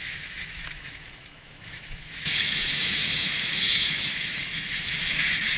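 Icelantic Shaman skis hissing through fresh powder snow, with wind rumbling on the microphone. The hiss gets clearly louder about two seconds in and stays steady after.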